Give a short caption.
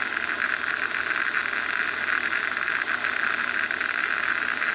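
Steady in-flight cabin noise of an RV-9A light aircraft.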